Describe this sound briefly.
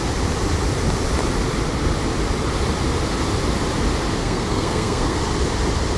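Water released through dam floodgates opened to twelve feet, rushing and churning in a steady, loud roar with no let-up.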